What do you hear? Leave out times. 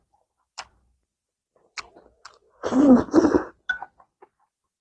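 Close-miked mouth sounds of a person eating soft steamed rice rolls: scattered small chewing clicks and lip smacks.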